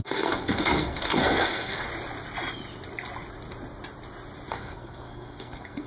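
Pool water splashing as a dog swims, loudest for the first second or two, then fading to light sloshing.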